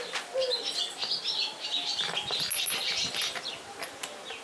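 Small birds chirping in quick, repeated calls, mixed with light clicks of metal parts being handled.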